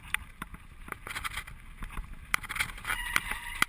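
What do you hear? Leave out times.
Mountain bike descending a rough dirt trail at speed: a continuous rush of wind and tyre noise over loose dirt, broken by frequent sharp rattles and knocks as the bike hits bumps.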